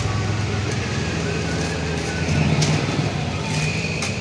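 Silk sarees being handled and folded by hand: soft fabric rustling with a few short crinkles, over a steady low hum.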